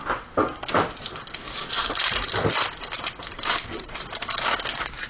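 A hockey card pack's wrapper being torn open and crinkled by hand: a run of sharp crackles and rustles, loudest in the middle.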